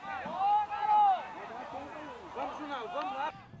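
Several voices shouting and calling out across a football pitch, with one long held shout about a second in; the sound cuts off abruptly shortly before the end.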